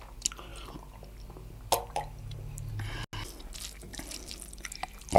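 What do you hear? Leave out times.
Close-miked chewing and wet mouth sounds of a person eating chicken curry with rice by hand, with irregular smacks, bites and clicks.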